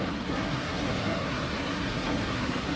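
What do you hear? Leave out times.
Large gas jet flame from a fire-training simulator and the water spray of hollow-jet hose nozzles together make a loud, steady rushing noise. A steady engine hum runs underneath.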